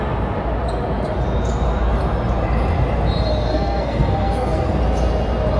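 Basketball game in a large echoing gym: a ball bouncing on the hardwood court, short high sneaker squeaks, and a steady background of many voices.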